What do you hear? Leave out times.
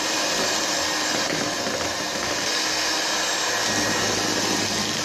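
Electric hand mixer running steadily, its twin beaters churning butter and powdered sugar in a plastic bowl, with a constant motor whine.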